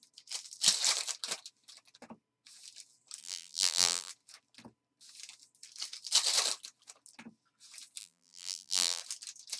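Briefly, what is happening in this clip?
Basketball trading-card pack wrappers being torn open one after another.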